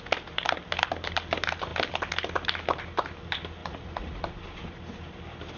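Scattered hand clapping from a small group of people, dying away about three and a half seconds in.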